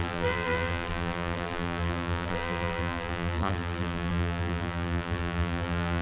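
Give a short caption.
Steady rumble of background road traffic.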